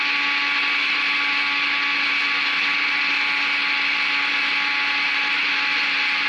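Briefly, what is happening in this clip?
A few light clicks and knocks of the steel jar being fitted to an electric mixer grinder.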